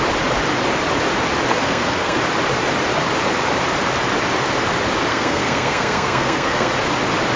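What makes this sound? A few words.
stream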